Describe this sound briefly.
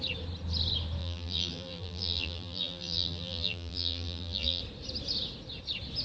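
Many small birds chirping together in a dense, continuous chatter of short, quick chirps.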